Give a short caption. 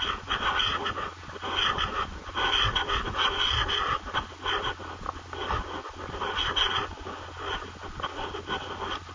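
Steady rushing wind noise on an action camera's microphone: a continuous scratchy hiss that flickers without pause.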